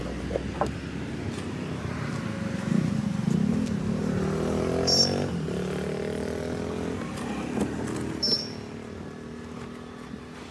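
A motor vehicle engine running, its pitch rising as it revs up around the middle, with two short high squeaks, one about halfway through and one about three quarters of the way in.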